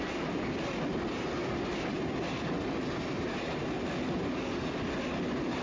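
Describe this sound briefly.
Freight train of Eas high-sided open wagons rolling past, the wagons' wheels running steadily on the rails.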